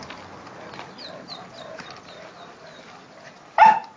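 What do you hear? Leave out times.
A dog barking in a quick series.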